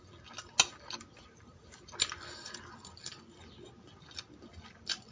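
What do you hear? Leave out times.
Close-miked eating by hand: chewing a mouthful of rice and mutton.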